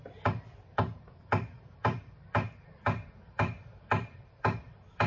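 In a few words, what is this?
hammer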